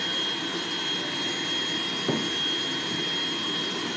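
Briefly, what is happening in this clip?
Dog-grooming dryer blowing steadily.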